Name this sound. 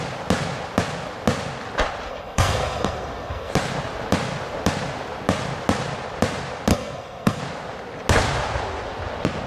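fireworks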